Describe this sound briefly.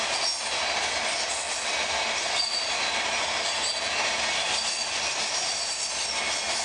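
Empty railroad tank cars of a freight oil-return train rolling past: a steady rumble of steel wheels on rail.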